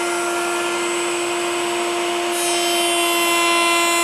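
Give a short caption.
Table-mounted router spinning a Whiteside rail-and-stile bit at a steady high whine while two rails are fed through for the profile cut.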